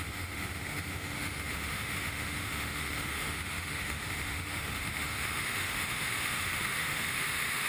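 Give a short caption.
Piper Cub's engine and propeller running steadily at high power, heard inside the cockpit, with air rushing through the open cabin.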